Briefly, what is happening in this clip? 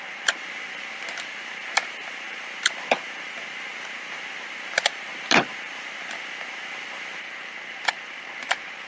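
Computer mouse clicking: about nine faint, sharp clicks at irregular intervals.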